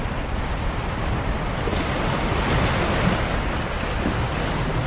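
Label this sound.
sea waves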